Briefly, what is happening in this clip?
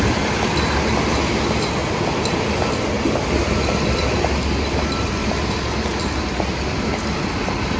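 City street traffic: a steady rumble and hiss of passing vehicles.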